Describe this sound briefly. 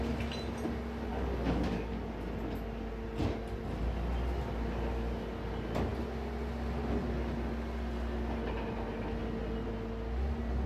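Bobcat T650 compact track loader's diesel engine running with a steady low rumble and hum. A few sharp metallic clanks come through.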